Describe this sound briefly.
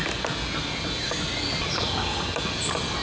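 Short bird chirps that slide down in pitch, repeated irregularly over a steady low rumble, with several sharp clicks.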